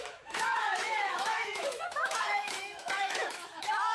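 A small group of people clapping their hands together in welcome, with excited voices calling out "welcome" over the claps.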